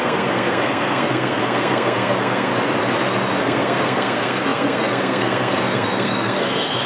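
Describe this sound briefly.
Subway station din around a standing R142 train: a steady loud rush with a low hum.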